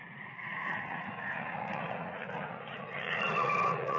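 A steady drone like aircraft engines, fading up over the first second and swelling louder near the end, with a few slowly wavering tones in it; it sounds like a played recording of warplanes accompanying a staged die-in.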